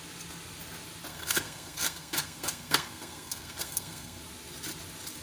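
Kitchen utensils being handled while spices are added to a bowl of chopped vegetables: a quick run of light clicks and taps, most of them between about one and three seconds in, with a few fainter ticks after.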